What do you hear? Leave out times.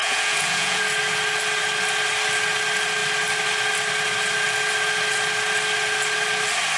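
DMC2 CNC mill cutting 4140 alloy steel with an end mill: a steady high-pitched whine over a hiss, its tone shifting a couple of times.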